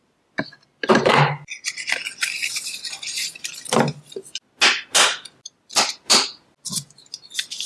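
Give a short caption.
Unboxing sounds of a smartwatch's packaging close to the microphone: the cardboard box is handled and opened, and plastic wrapping crinkles and tears in long stretches, with scattered clicks and taps.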